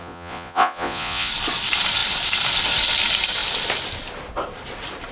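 Grilled cheese sandwich sizzling in a frying pan, a steady hiss that comes in suddenly about a second in and fades out after about four seconds, with a few faint clicks around it.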